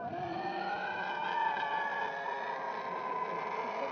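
Llama's alarm call: one long, high call held for about four seconds, its pitch falling slightly as it goes.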